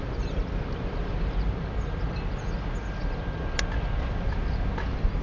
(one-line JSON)
{"title": "Delimara, Marsaxlokk, Malta - Delimara power station hum", "date": "2017-04-05 14:15:00", "description": "above Delimara power station, Delimara / Marsaxlokk, Malta. Hum of the gas power plant, distant Freeport sounds\n(SD702, DPA4060)", "latitude": "35.83", "longitude": "14.56", "altitude": "29", "timezone": "Europe/Malta"}